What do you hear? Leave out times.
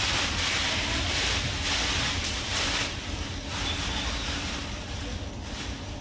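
Paintbrush stroking oil paint onto canvas: a run of short, soft scratchy swishes.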